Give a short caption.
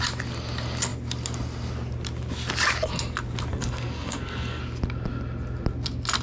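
Scattered clicks, knocks and rustles of shotguns being handled and shifted in and out of a padded soft gun case, over a steady low hum.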